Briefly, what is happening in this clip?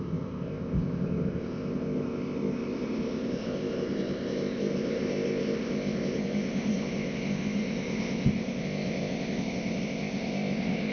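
Train running on the rails, heard from on board.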